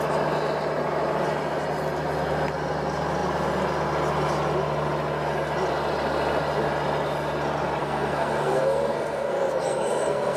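Diesel truck engine sound played by the sound modules of radio-controlled scale trucks, running steadily, with a short rise and fall in pitch about nine seconds in.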